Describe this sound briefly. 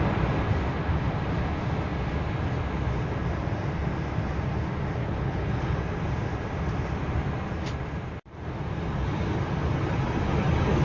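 Steady cabin noise of a jet airliner in cruise.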